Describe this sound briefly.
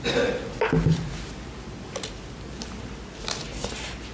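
Handling noise at a wooden pulpit, picked up by the pulpit microphone.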